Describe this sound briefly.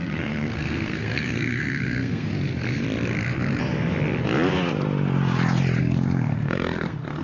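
MX1-class motocross bike engines revving around the dirt track, the pitch climbing and falling again and again, with more than one engine overlapping at times.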